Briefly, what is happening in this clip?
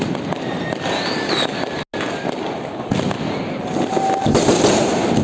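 Diwali fireworks crackling and popping continuously, with many small bursts.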